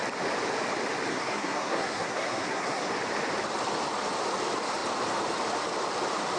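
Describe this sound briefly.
Rain-swollen mountain river in flood, its water rushing loudly and steadily.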